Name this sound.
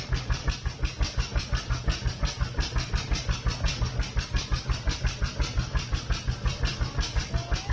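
engine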